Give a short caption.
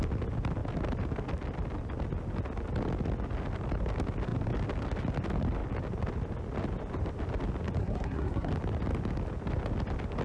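Heavy wind buffeting on the microphone over the Kymco Downtown 350i scooter's single-cylinder engine held at full throttle, accelerating hard towards its top speed.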